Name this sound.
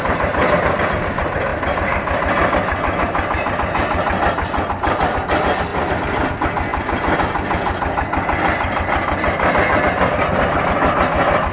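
engine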